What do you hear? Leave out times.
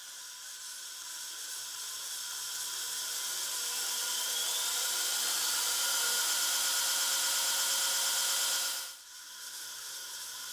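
84 Engineering 2x72 belt grinder running free on its first test run: the abrasive belt hisses as it travels over its wheels, with a steady motor whine underneath.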